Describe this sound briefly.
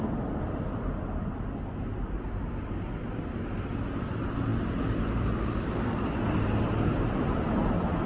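Steady city street traffic.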